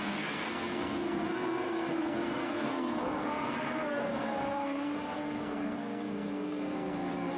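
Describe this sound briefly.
Several small race cars racing together on a speedway track. Their engines overlap in a loud, continuous drone whose pitch keeps rising and falling as the cars accelerate and ease off.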